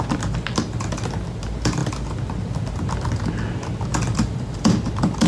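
Typing on a computer keyboard: an irregular run of key clicks, with two louder clicks about four and a half seconds in.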